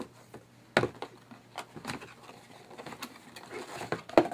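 Cardboard packaging and a plastic-bagged microphone being handled: scattered light knocks, scrapes and rustles, with a sharper knock about a second in and another near the end.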